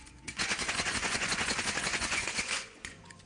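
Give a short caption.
A sharp knock.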